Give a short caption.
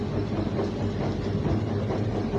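Steady low rumbling hum, with two faint sharp clicks of a metal part being handled as a bolt is fitted into an overlock sewing machine's mechanism.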